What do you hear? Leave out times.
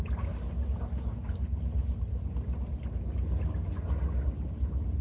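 Steady low rumble of a boat engine on the water.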